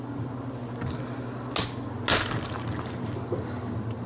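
Two sharp clicks about half a second apart from a plastic game spinner being flicked and spun on the table, over a faint steady hum.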